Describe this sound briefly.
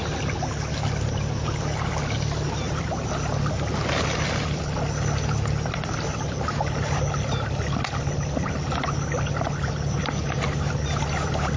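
Small canal stream flowing and trickling steadily, with a few sharp clicks and knocks.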